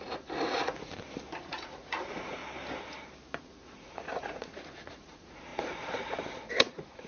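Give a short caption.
Scissors cutting and plastic shrink-wrap film being slit and pulled off a cardboard box.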